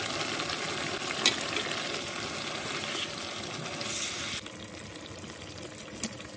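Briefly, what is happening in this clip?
Stew simmering in a pan.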